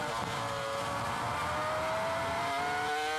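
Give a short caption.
Ferrari F2004 Formula 1 car's 3.0-litre V10 heard onboard at high revs.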